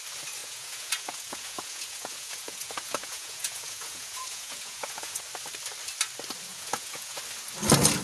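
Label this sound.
motorcycle engine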